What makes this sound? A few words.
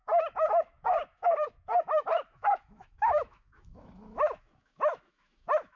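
dog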